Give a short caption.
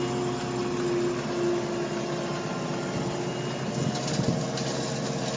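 Steady running hum of job-site machinery: a rubble belt conveyor and an excavator's engine, with several held tones and a strong low drone.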